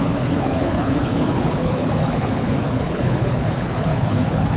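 Loud, steady din of a crowded exhibition hall, with a continuous low rumble and no distinct voices standing out.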